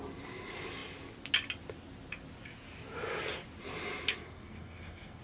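Soft breathing with a few light, sharp metallic clicks, about one and a half and four seconds in, as a spring trigger-pull gauge is set against a pistol's trigger.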